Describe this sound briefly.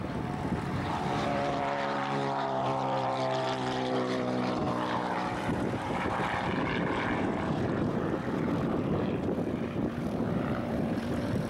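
Cirrus SR22's six-cylinder piston engine and propeller passing close while climbing away.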